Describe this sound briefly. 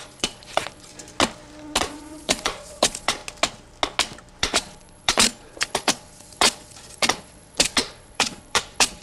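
Hatchet blows hewing a long split wooden strip.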